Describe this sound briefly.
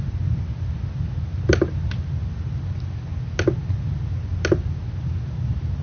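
Computer mouse clicks: about eight sharp single clicks at irregular intervals, over a faint steady low hum.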